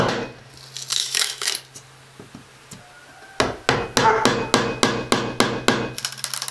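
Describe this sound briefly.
Hammer driving a wood chisel into a wooden post to cut a shallow recess.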